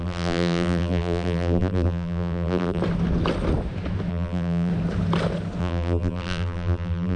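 Wind buffeting the microphone by the sea, with a low motor hum, as from a boat, that comes and goes.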